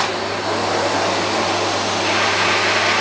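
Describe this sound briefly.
Philips PowerPro Compact bagless canister vacuum cleaner with a 1900 W motor running at full suction, a steady rush of air over a low hum, just up to speed.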